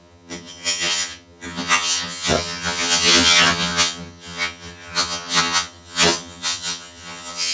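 Sheet-metal back plate of a flat-screen TV being pried up and lifted off its chassis, rattling and clanking in a run of metallic clicks and knocks, busiest in the middle, with a sharp knock about five and a half seconds in.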